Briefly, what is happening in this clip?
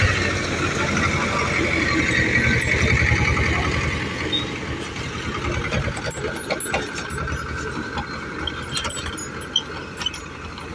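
Farm tractor's diesel engine running with a fast, low pulsing beat as it pulls a loaded trailer past, fading steadily as it moves away.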